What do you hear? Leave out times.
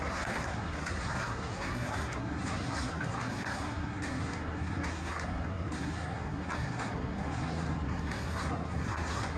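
Steady low drone and hiss echoing inside a concrete tunnel, with a low hum and many small scattered crackles and ticks.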